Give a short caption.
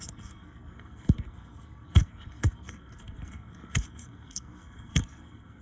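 Close handling noise: about eight sharp, irregular knocks and scrapes as a hand works an outboard water-pump housing right against the phone's microphone.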